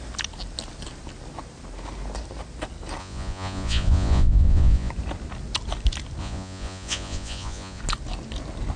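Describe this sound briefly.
Close-up mouth sounds of a person chewing and biting a leaf-wrapped bite of marinated pork, with scattered sharp clicks of chopsticks against a cast-iron griddle.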